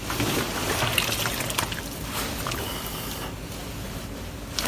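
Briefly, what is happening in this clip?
A wet polyester uniform jacket being lifted and turned in a sink of just-boiled water: faint sloshing, dripping and squishing, coming in a few irregular soft swells.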